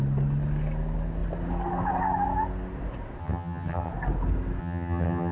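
BMW E46 325xi's straight-six engine under load on an autocross course, its pitch easing off and climbing again with the throttle, and the tyres briefly squealing about one and a half seconds in.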